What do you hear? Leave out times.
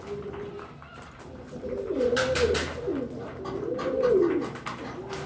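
Domestic pigeons cooing over and over, several birds overlapping, with scattered short knocks.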